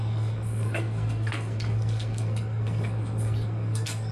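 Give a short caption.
Small sea snail shells clicking and clattering as the heaped tray is handled, over a steady low hum.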